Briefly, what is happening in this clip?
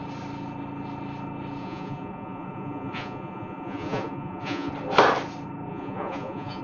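Steady hum of laboratory equipment running during an infrared spectrophotometer scan, made of several fixed tones. Scattered clicks and knocks sound over it.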